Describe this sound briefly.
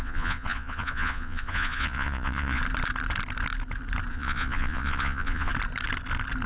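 Mountain bike rolling over a gravel track, heard from a handlebar-mounted camera: a steady rumble of knobbly tyres on loose stones with wind buffeting the microphone, and frequent small clicks and rattles from the bike and flicked-up gravel.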